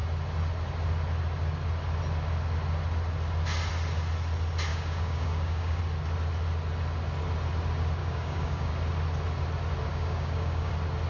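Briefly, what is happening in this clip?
Scania N94UD double-decker bus on the move, heard from the back seats inside the bus: the rear-mounted diesel engine's low, steady drone under road and body noise.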